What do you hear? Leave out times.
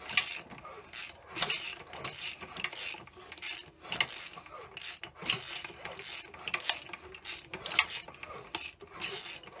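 Ratchet spanner clicking in quick, repeated strokes as a rebuilt single-cylinder four-stroke motorcycle engine is turned over by hand at the crankshaft, spark plug out, to check that the cam timing holds and nothing fouls.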